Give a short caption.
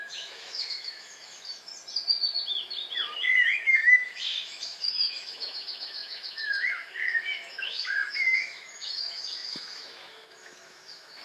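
Eurasian blackbird calling.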